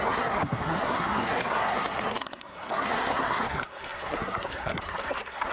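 River water rushing and splashing past a wooden boat's hull, a steady noisy wash that eases off briefly twice.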